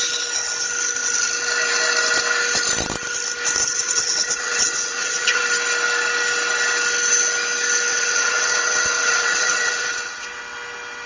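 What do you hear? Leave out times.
Band saw running and cutting a thick wooden board along a curved outline: a steady motor-and-blade hum under the bright hiss of the blade in the wood.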